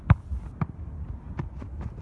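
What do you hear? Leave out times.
Wind buffeting the microphone, with sharp thuds of a football being struck.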